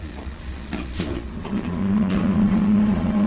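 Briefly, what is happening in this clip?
V set electric intercity train pulling away, heard from its open doorway. There is low rumble and a few sharp clunks.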